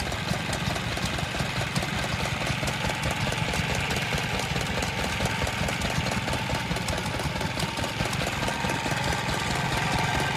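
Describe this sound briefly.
Vintage stationary engines running steadily with rapid, even firing.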